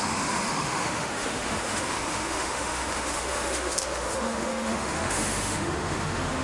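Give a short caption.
Flatbed tow truck's engine running steadily at idle amid outdoor street noise.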